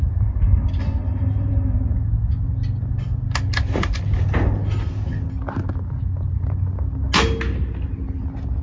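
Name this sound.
air rifle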